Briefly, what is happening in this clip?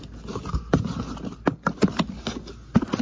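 Cardboard shipping case being pulled open by hand: flaps scraping and crackling, with many short sharp snaps and rustles.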